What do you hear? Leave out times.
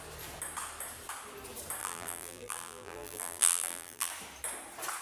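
Table tennis ball being struck back and forth in a rally, a quick series of sharp clicks off the paddles and table.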